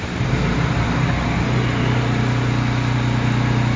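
An engine running steadily at a distance, a low even hum that grows a little stronger about one and a half seconds in.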